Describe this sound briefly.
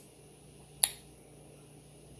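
Close-miked eating: irregular bites, wet mouth clicks and chewing.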